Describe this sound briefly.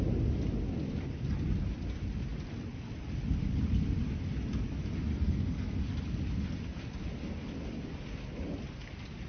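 Thunderstorm.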